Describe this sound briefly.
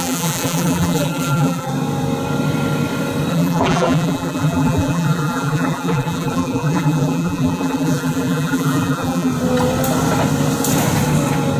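JCB backhoe loader's diesel engine running steadily under load as the backhoe arm digs, its note shifting slightly now and then.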